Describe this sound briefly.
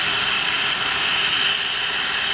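Steam locomotive Western Maryland 734 venting steam: a steady, even hiss that holds without a break.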